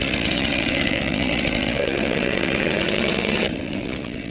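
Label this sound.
chainsaw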